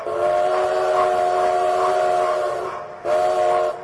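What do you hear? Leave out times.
Multi-chime steam locomotive whistle sounding several notes at once.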